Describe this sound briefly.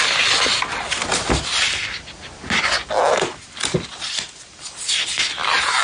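Pages of a spiral-bound sketchbook being turned by hand: a quiet, irregular run of paper swishes and rustles with small clicks as the sheets flip over and settle.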